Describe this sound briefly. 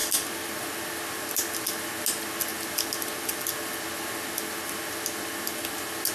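A lock pick and tension wrench working the pin tumblers of a Federal Lock 8102 padlock, a six-pin cylinder with anti-pick security pins: scattered small metallic clicks and ticks.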